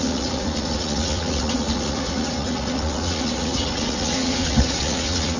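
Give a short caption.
Kitchen tap running steadily into a stainless steel sink, water spattering over fish in a plastic colander as they are rinsed and turned by hand, with a few small knocks from the handling.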